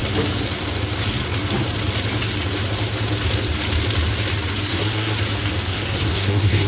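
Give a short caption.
Spaghetti frying in oil in a pan on a gas stove, a steady sizzle over a low hum.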